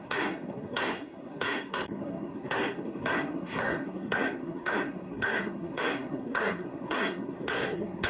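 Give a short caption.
Hand hammer forging red-hot steel on an anvil.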